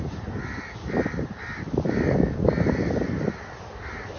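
Crows cawing over and over, about two calls a second. Under them runs a low rumble on the microphone, the loudest sound until about three and a half seconds in.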